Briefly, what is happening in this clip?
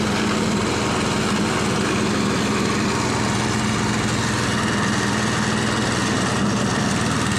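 Small engine of a walk-behind double-drum roller running steadily as it rolls over and compacts loose soil fill.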